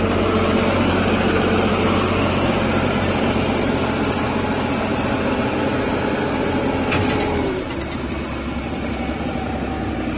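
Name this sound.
truck engine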